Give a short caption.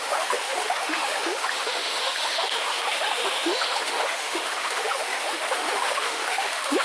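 Aquarium air stone bubbling steadily, bubbles rising and breaking at the water surface in a dense, continuous trickling splash.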